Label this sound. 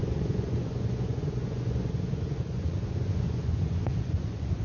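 car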